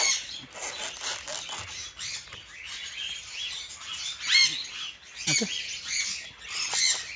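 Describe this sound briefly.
Aviary parrots chirping and squawking, many short, high-pitched calls one after another.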